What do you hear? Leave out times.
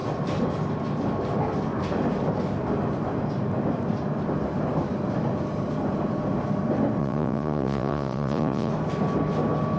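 KiHa 100 diesel railcar running along the track: a steady rumble with wheel clicks over the rail joints, and a faint whine that climbs slowly in pitch.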